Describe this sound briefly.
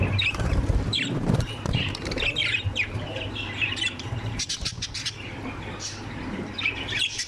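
A large flock of budgerigars in a breeding aviary chattering, warbling and squawking all at once, a dense, unbroken chorus of overlapping chirps.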